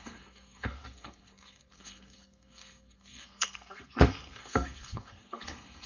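Footsteps and scattered thumps on a hardwood floor, the loudest thump a little past four seconds in and another just after it.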